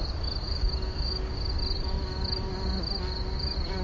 path of seasons, Piramida, Maribor - morning tuning
early solstice morning ambience with crickets, fly, distant traffic, birds, dew on high grass ...